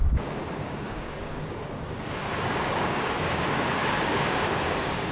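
Small waves breaking and washing up a sandy beach; one surge builds about two seconds in and slowly fades.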